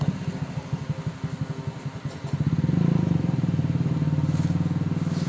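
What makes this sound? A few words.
engine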